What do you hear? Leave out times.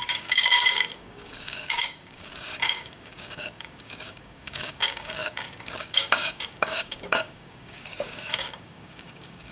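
A knife blade scraping chopped chocolate off a wooden cutting board into a saucepan, with irregular scrapes and the clicks of pieces dropping into the pot.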